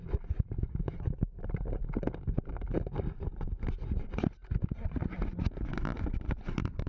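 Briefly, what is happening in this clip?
Close handling noise on a GoPro's own microphone: fingers rubbing, scraping and knocking on the camera housing, a dense irregular run of scrapes and clicks over a steady low rumble.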